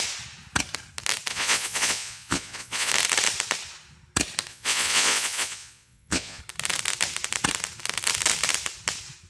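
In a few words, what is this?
Roman candle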